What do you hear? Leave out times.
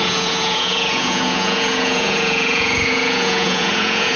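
Electric core drill boring a hole through a marble countertop, its core bit grinding into the stone with a steady motor hum under loud, even grinding noise.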